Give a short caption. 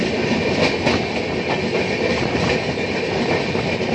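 Close-range rail noise of an Indian Railways parcel-van train running by on the adjacent track: a steady rumble of wheels on rail.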